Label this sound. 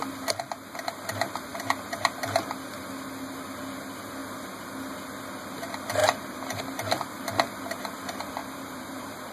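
sewing machine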